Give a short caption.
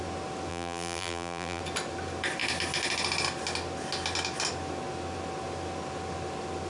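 Cordless driver running screws into a 2x4 stud frame.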